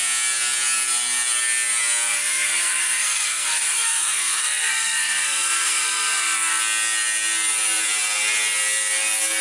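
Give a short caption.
Electric angle grinder with a thin cut-off wheel cutting through sheet steel.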